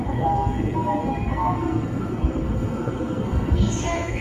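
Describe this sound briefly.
Train and platform sounds at a railway station.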